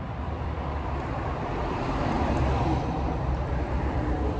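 Street traffic noise: a steady road rumble that grows louder for a moment in the middle, as a vehicle passes.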